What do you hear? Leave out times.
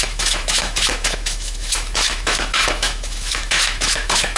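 Tarot cards being shuffled by hand: a quick, irregular run of soft card clicks and flicks.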